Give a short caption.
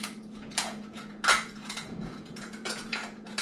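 Scissors cutting around the base of an empty aluminium drink can.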